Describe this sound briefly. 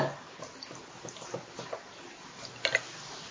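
A few light knocks and clicks of small hard objects being handled or set down.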